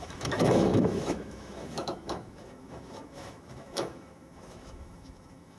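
.300 Winchester Magnum rifle firing a single shot about half a second in, with a decaying tail. A fainter sharp clank follows about three seconds later.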